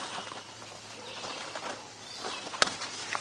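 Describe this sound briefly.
Rustling of large squash leaves and vines as a butternut squash is pulled off by hand, with scattered clicks and snaps.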